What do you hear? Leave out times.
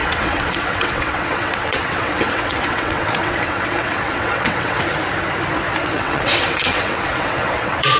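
Scattered short clicks and rustles of a plastic bag of cornstarch and a metal spoon as starch is scooped out and tipped into a pot of water, over a faint steady background.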